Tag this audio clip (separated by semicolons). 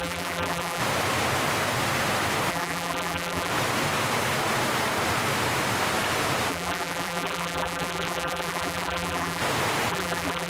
field-recording; nature; rain; summer; weather